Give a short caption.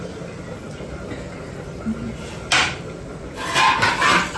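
Steel dishes being handled.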